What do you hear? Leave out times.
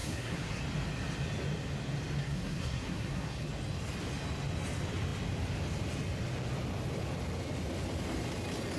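Double-stack intermodal freight train rolling past: a steady rumble and clatter of wheels on rail.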